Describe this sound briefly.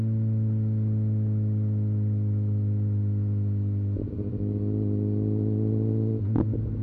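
BMW S1000R's inline-four engine on the overrun and light throttle, heard from the rider's seat. The engine note climbs, holds and drops again several times as the throttle is rolled on and off, with a sharp click now and then.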